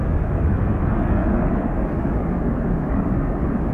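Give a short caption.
Twin jet engines of an Airbus A320-family airliner at takeoff thrust: a steady roar as it rotates and lifts off the runway, easing slightly as it climbs away.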